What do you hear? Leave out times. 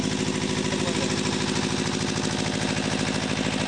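Diesel engine of an old 10 kVA generator set running steadily.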